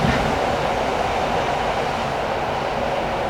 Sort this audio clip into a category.
Soundscapes > Indoors